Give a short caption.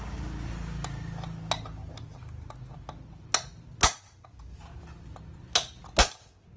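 Hammer blows on a 19 mm socket used as a drift, driving a new pulley bearing into a scooter's aluminium CVT cover.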